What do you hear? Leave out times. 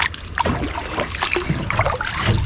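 Kayak paddling: paddle blades dipping and splashing in the water, with drips and trickles off the blades in an irregular run of strokes over a low rumble.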